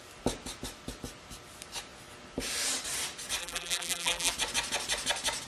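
Felt-tip marker on paper: a few scattered strokes and taps, then quick back-and-forth colouring strokes in the last two seconds.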